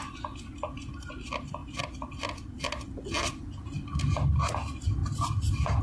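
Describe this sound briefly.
Ignition coil being twisted and rocked back and forth in its spark plug well: scattered small clicks and rubbing of plastic and rubber, with stretches of low rumble from hand movement. The coil's rubber boot is stuck on the spark plug and has not yet let loose.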